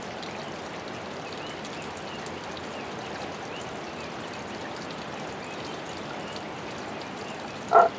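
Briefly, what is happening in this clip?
Water trickling and dripping steadily in a small rock hollow.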